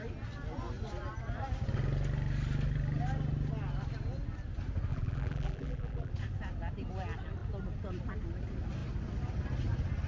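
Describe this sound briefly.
Busy street-market ambience.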